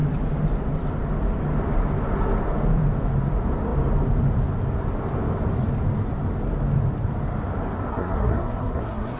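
Steady low rumble of road traffic crossing the concrete bridge overhead, easing slightly near the end.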